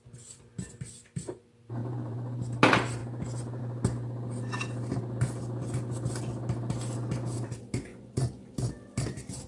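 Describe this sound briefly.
Metal fork scraping and clinking against a ceramic mixing bowl in quick, uneven strokes while stirring bread dough ingredients.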